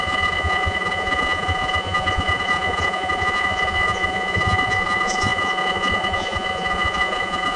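Dutch AHOB level-crossing warning bells ringing continuously in a quick, regular pulse: the crossing is closed and a train is approaching.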